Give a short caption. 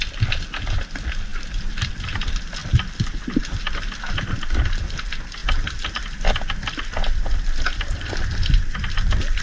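Underwater ambience heard through a GoPro's waterproof housing: a dense, irregular crackle of small clicks over a low rumble.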